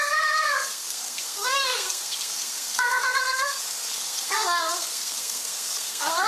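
Green-winged macaw calling over running shower water: about five short, loud calls, each rising and falling in pitch, roughly one every second and a half, with the shower spray hissing steadily underneath.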